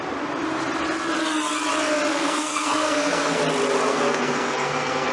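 GT3 race car engines running hard past the pits, their pitch sliding slowly down and then back up, over a steady wash of circuit noise.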